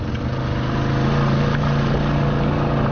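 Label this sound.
ATV engine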